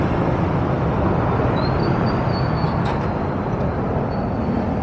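Yamaha scooter's engine running at low speed as it rolls up to the curb and stops, with steady road and street-traffic noise around it.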